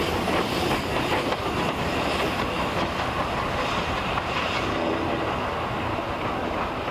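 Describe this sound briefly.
Steam train on the move: coaches rumbling and clattering over the rails.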